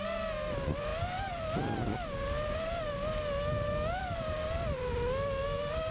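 FPV quadcopter's brushless motors and propellers whining as heard from its onboard camera, the pitch rising and falling as the throttle changes, over a steady rushing noise.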